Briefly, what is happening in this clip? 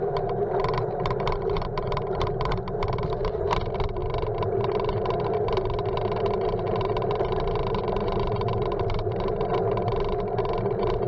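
Steady, muffled rumble of a bicycle ride picked up through an action camera's sealed waterproof housing, with frequent small knocks and rattles as the bike rolls over the paving.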